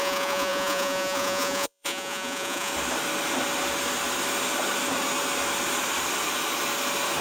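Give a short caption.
Xiaomi Mi Robot Vacuum Mop 2S robot vacuum running: a steady whir from its suction fan with a faint steady hum tone through it, and a few light ticks.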